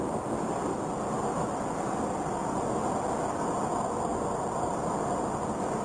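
Nanjing Metro airport-line train running at speed, heard from inside the passenger car: a steady, unbroken running noise of wheels on rail.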